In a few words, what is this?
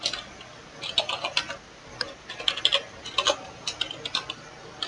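keyboard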